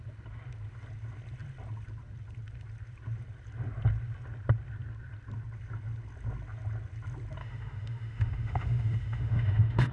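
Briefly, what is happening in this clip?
Wind buffeting the microphone on a sailing dinghy under way, with a rumbling low gust noise and water rushing against the hull.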